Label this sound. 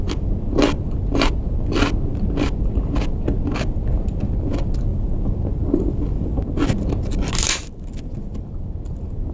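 chewing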